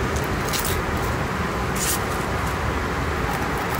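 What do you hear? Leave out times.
Foil wrapper of a Kinder chocolate egg being handled and peeled, giving a few brief, faint crinkles over a steady background hiss.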